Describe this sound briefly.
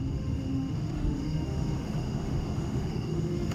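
Night ambience of crickets chirping steadily in a continuous pulsing trill, over a low steady rumble.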